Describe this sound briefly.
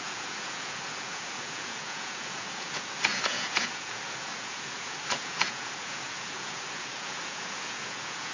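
Steady, even rushing noise throughout.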